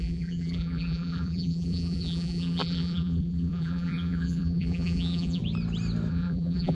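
Small songbirds chirping and calling over a steady low hum, which fits the pond aerator's pump motor running.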